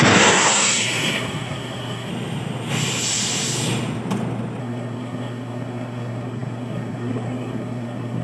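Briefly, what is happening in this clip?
Compressed air hissing from a tractor truck's air brake system in two bursts.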